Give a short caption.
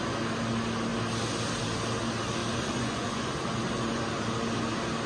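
An R160 subway train standing at the platform with its doors open, giving a steady hum with a constant low drone under an even rush of noise.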